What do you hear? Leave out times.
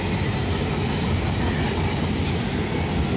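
Norfolk Southern intermodal freight cars rolling past close by.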